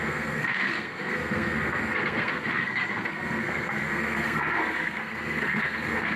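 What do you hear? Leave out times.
Sany SY225C crawler excavator working in a pile of broken rock: the diesel engine and hydraulics run steadily with a constant high whine, while stones knock and scrape against the steel bucket many times.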